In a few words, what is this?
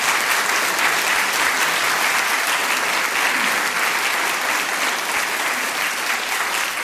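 applause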